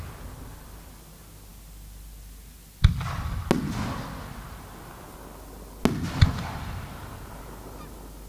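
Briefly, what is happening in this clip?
Aerial firework shells going off: seven sharp bangs, two of them in quick pairs.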